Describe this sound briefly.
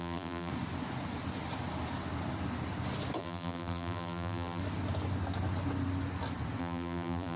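Sharp plastic clicks and knocks from a BMW 5 Series F10 interior door panel and door handle being worked by hand with a small pry tool, over a steady low background hum.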